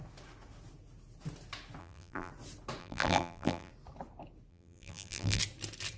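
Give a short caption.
Kitchen knife cutting raw salmon fillet into cubes on a wooden chopping board.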